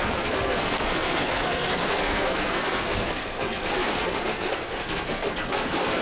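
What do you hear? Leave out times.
A house shaking in a strong earthquake.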